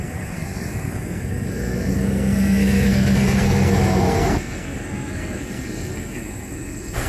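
A road vehicle's engine and tyres, growing steadily louder over a few seconds, then cutting off suddenly about four and a half seconds in.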